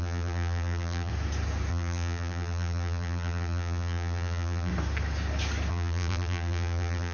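A steady low hum throughout, with faint pouring as fresh milk goes from a metal jug into a plastic bucket, and a few light clicks near the end as the bucket's lid is pressed on.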